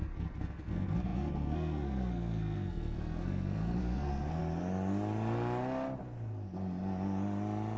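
Turbocharged 4G63 inline-four of a 500 whp Mitsubishi Lancer Evolution VIII, heard from inside the cabin while accelerating. The engine note climbs for several seconds, drops sharply about five and a half seconds in at a gear change, then climbs again.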